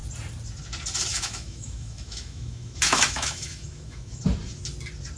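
Handling noise as a recessed ceiling light and its wire are worked into a bored hole in a wooden tongue-and-groove ceiling: scratchy scraping and rustling, one dull knock about halfway through, and a few quick clicks near the end, over a low steady rumble.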